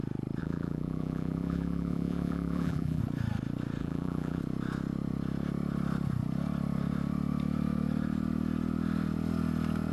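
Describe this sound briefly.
Mutt Hilts 125's single-cylinder four-stroke engine running as the motorcycle is ridden over a rough dirt track, the revs dipping and picking up again several times as the throttle is eased off and reopened.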